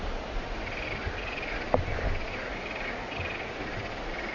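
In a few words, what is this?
ambience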